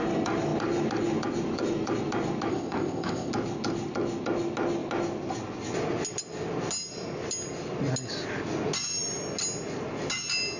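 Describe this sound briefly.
A power hammer pounding a hot steel blade in rapid, even strokes.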